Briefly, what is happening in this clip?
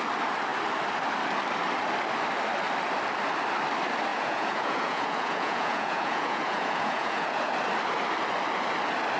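Rushing water of a rocky mountain stream tumbling over stones and small cascades.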